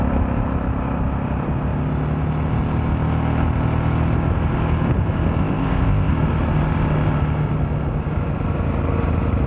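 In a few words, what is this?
motorcycle engine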